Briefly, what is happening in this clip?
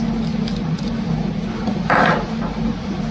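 Small plastic cable-connector parts and tools being picked up and set down on a wooden table.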